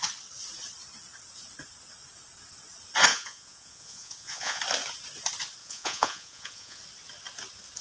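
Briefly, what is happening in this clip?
Oil palm fronds rustling and swishing as a tall palm is worked with a long-pole harvesting sickle (egrek), with sharp knocks now and then.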